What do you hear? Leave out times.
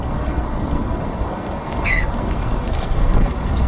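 Small birds feeding on seeds right beside the microphone.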